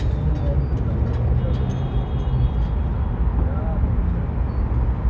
View from Imbiss 'Oase'. The exact opposite of nature, Karl-Marx-Allee atmosphere, Haus der Statistik, Berlin, Germany - View from Imbiss 'Oase'. The exact opposite of nature.
Beside the Imbiss, 2 men with 2 beers. The tiny place is dwarfed by the expanse of big streets, high concrete buildings, derelict multi-story blocks from the DDR and active construction sites. The men chat a little. A cyclist passes close by causing a metal strip on the pavement to crack loudly. A photo shoot with two young models (guys) gorging on pizza in front of a shocking pink paper backdrop is taking place. A perfectly slim assistant in a short yellow dress gazes at her phone. Totally surreal. Siren blaring ambulances speed by often. Trees are regimental in precise rows. The exact opposite of nature.
Deutschland, September 2021